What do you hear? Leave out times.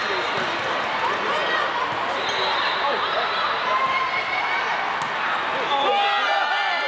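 Volleyball match in a large sports hall: a constant hubbub of many players' and spectators' voices, with the thumps of the ball being hit and landing.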